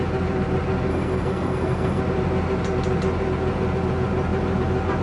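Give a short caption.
Combine harvester running steadily as it harvests, a dense machine drone with one strong steady hum.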